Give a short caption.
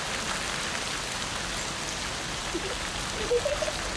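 Steady rain falling. A few short pitched calls cut through it.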